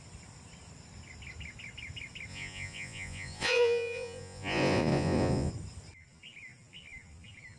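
A single scoped air rifle shot about three and a half seconds in: one sharp crack with a short metallic ring. About a second later comes a brief rustling noise, and faint rapid chirping goes on in the background.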